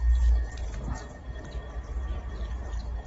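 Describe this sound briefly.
Petrol dripping and trickling faintly through a small plastic funnel into an aluminium bottle.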